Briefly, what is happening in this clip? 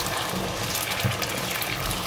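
Red curry sauce, just thinned with water, bubbling in a non-stick wok as a silicone spatula stirs Thai eggplants through it, with small wet splashes and ticks.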